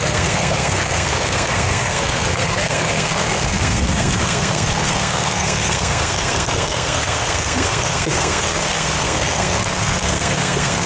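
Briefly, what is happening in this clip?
Shallow, rocky river rushing over stones in a steady, even wash.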